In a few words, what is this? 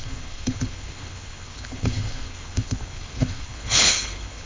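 mouse click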